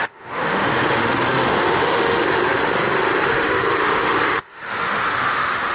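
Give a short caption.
Road traffic going by, cars and trucks passing in several rising and falling swells, broken by abrupt cuts where separate recordings are joined.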